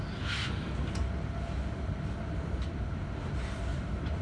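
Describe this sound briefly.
Interior of a Z 20500 double-deck electric train running at speed.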